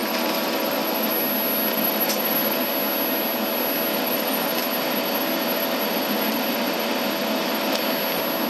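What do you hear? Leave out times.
TIG welding arc on steel tubing, a steady hiss with a faint hum, joining two tube sections end to end.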